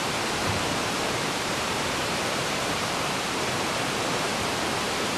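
Steady rush of a mountain stream, an even wash of running water.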